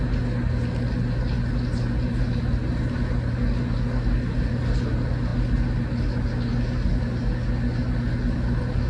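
Steady rain hiss under a steady low mechanical hum, with a few faint ticks.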